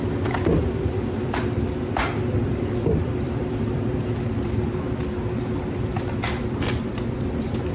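Hard plastic clicks and knocks from a toy gel blaster's drum magazine being fitted to and handled on the gun, a few sharp clicks, the loudest about a half and two seconds in, over a steady low hum.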